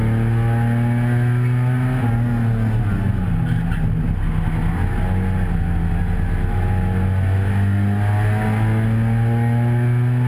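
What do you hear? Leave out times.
A 1300 cc stock car's engine racing, heard from inside the cockpit. Its pitch climbs slowly.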